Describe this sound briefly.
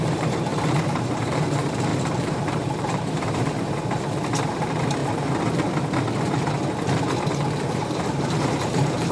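Small plane's engine running at a steady drone with no change in pitch or loudness.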